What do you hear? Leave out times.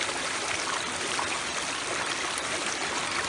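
Mountain stream running steadily over rocks.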